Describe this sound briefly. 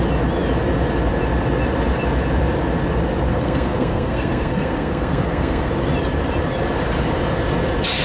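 Diesel-electric locomotives running in a rail yard.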